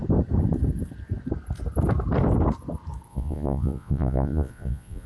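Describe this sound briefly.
A distant emergency vehicle siren wailing.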